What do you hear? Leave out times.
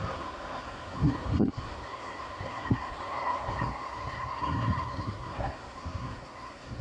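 A passing electric train's rumble and clicks fading away.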